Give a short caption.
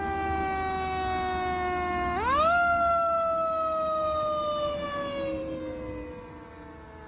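Fire apparatus siren, a single wailing tone that slides slowly down in pitch.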